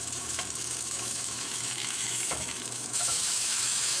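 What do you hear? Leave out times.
Oats dosa frying in oil on a hot pan.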